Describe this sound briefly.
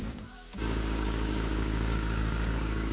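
Suzuki GSX-R600's inline-four engine running.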